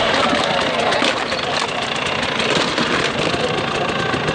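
Dirt bike engine blipped in short revs that rise and fall over its idle, with several sharp knocks in between.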